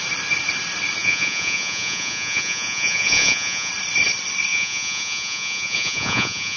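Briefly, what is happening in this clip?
Dassault Rafale fighter jet engines running on the ground, a loud, steady high-pitched turbine whine made of several stacked tones.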